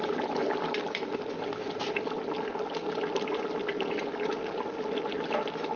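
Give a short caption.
Pot of stew boiling, a steady bubbling with many small pops.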